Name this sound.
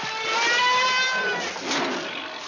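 human voice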